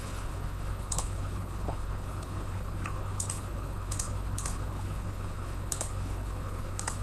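Scattered single clicks of a computer mouse and keyboard, roughly one a second and irregularly spaced, over a steady low hum.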